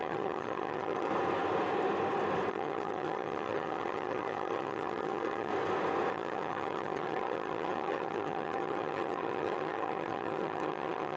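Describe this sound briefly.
Steady road and engine noise of a car cruising on asphalt, heard from inside the cabin: an even rumble of tyres and engine with a faint steady hum, unchanging throughout.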